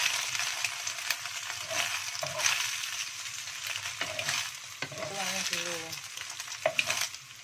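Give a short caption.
Eggs frying in oil in a nonstick wok, sizzling, while a wooden spatula scrapes and taps against the pan, breaking them into scrambled pieces.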